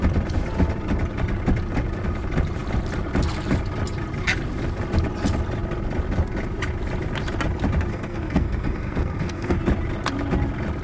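Spinning fishing reel being wound in with a squid on the line, giving scattered light clicks and rattles over a steady low rumble.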